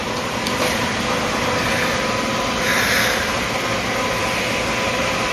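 Robot vacuum cleaner running: a steady whir with a thin, high, even whine, the hiss briefly stronger about two and a half seconds in.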